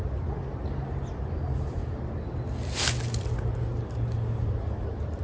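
Wind rumbling on the microphone, with faint rustling of cloth being handled by hand and one brief sharp rustle about two and a half seconds in.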